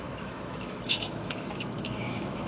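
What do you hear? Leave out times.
Someone eating ramen noodles.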